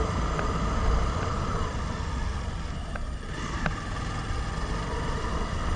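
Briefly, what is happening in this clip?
Motorcycle engine running at low speed under a steady low rumble of riding noise, picked up by a camera in a waterproof cover.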